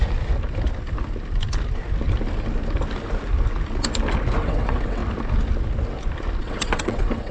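Mountain bike climbing a rough, rocky trail, heard from a chest-mounted action camera: a steady rumble of tyres rolling over dry gravel and rock with wind on the microphone, and sharp clicks of the bike rattling over stones about four and six and a half seconds in.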